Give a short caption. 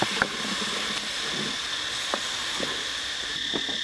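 A steady high-pitched insect buzz.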